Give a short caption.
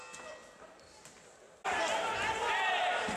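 A round-end signal in a kickboxing ring.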